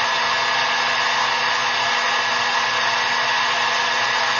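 Maestro hot air gun blowing steadily, a rush of air with a low hum and a high whine, heating a chip on a circuit board to melt its solder for removal.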